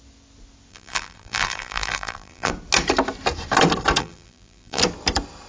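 Hard plastic clicks and clatter as a cassette tape is handled out of its case and loaded into a portable cassette player, several sharp clicks a second apart, the last ones as the START button is pressed. Faint tape hiss begins near the end as playback starts.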